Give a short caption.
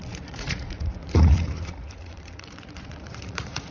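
Plastic courier mailer bag crinkling as it is handled, with scattered clicks and a few heavier knocks.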